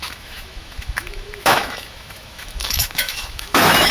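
Two loud smashing blows on a plastic speaker cabinet full of circuit boards, about two seconds apart, with lighter knocks and rattles between them; the second blow rings on a little longer.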